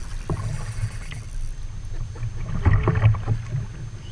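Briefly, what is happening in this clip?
Water slapping against a fishing kayak's hull and a low wind rumble on the microphone.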